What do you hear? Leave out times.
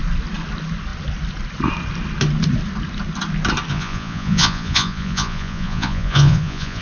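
Plastic packaging and a cardboard box rustling and crinkling as stove parts are unpacked, with scattered small clicks and knocks.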